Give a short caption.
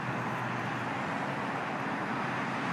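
Steady rush of busy highway traffic: tyre and engine noise of many passing vehicles blending together.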